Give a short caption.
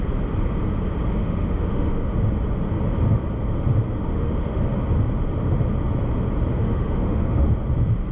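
Steady road noise of a car cruising at highway speed, heard from inside the cabin: a low tyre-and-engine rumble with an even hiss above it.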